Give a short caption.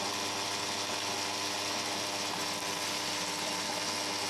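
Siemens dishwasher running with a steady machine hum made of several steady tones.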